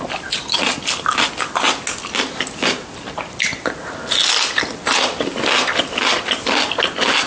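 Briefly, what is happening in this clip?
Close-miked eating sounds: crisp crunching and chewing of raw cucumber sticks and pickled ginger, a quick run of small crunches with a louder bite now and then.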